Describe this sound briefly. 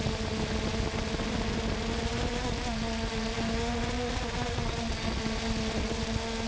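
3DR Solo quadcopter's motors and propellers humming steadily in flight, heard close up from the camera aboard the drone, over a constant rush of air.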